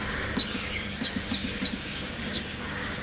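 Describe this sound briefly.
Soft clicks of a generator controller's keypad buttons being pressed now and then, over a faint low steady hum and faint high chirping in the background.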